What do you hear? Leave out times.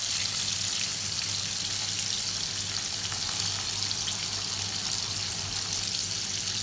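Flour-coated chicken pieces shallow-frying in hot oil in a pan: a steady sizzle full of fine crackles.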